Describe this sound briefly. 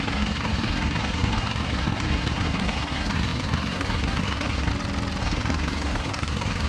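David Brown 880 Selectamatic three-cylinder diesel tractor running steadily under load while pulling a plough.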